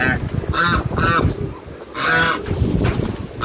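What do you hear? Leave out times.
Barnacle geese calling: a string of short honks, a dozen or so, singly and in quick runs, with brief pauses between.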